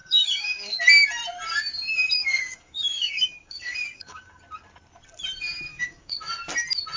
Kostrena, Croatia - swings
old swings by the beach - Nagra Ares-M
10 April 2011